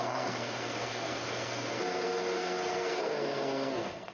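Electric mixer grinder (mixie) running, its blades grinding tomatoes, coriander, garlic and chillies into chutney. The motor note changes about halfway through, then falls as the motor winds down and stops near the end.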